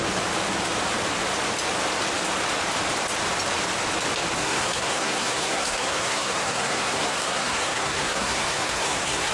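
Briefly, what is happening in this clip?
Steady rain falling on leaves and surfaces.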